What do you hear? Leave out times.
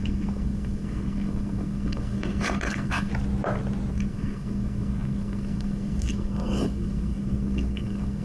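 Close-up eating sounds of chocolate mousse cake taken from a spoon: soft chewing and biting with scattered short clicks, over a steady low hum.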